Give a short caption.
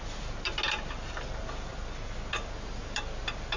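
Steel spanner clicking and clinking on the bolts of a cultivator's support-wheel bracket as the wheel is adjusted.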